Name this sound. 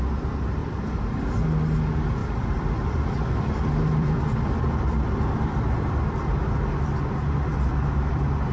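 car engine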